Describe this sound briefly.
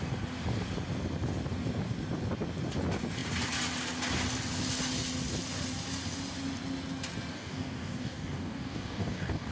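Volvo EC350DL excavator's diesel engine and hydraulics running steadily under load with a constant hum while it digs and loads crusher-run stone into a dump truck.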